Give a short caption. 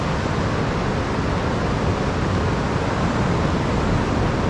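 Ocean surf breaking on the shore with wind: a steady, unbroken rushing noise.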